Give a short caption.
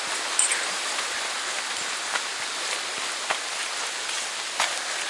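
Steady hiss of rain falling on the forest canopy, with a few scattered light taps.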